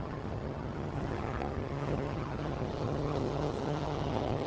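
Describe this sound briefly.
Wind buffeting the microphone over the wash of sea waves, a steady rushing noise without any distinct events.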